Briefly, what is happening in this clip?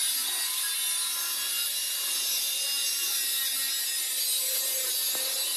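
Angle grinder with a cutting disc running steadily while cutting around the shell of an RO water storage pressure tank: a continuous high motor whine over a harsh grinding hiss.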